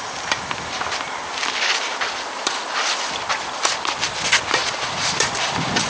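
Players' footsteps scuffing on a clay tennis court, with scattered sharp knocks of a tennis ball off the clay and racket strings; the loudest knock comes about five and a half seconds in.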